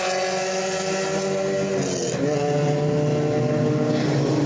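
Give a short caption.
Porsche 944 race cars' four-cylinder engines running hard past the straight.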